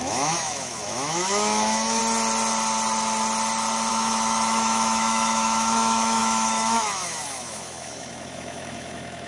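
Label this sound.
chainsaw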